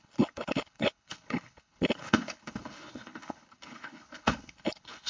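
Cardboard shipping box being forced open by hand, packing tape and flaps that resist. A few faint clicks, then from about one and a half seconds in louder tearing, scraping and rustling, with one sharp knock about four seconds in.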